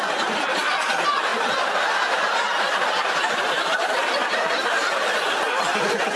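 Studio audience and panel laughing together, a long, steady wave of crowd laughter.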